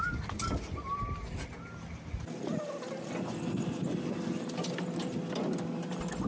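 Birds calling outdoors, with scattered light clicks and knocks and one louder short clatter near the end.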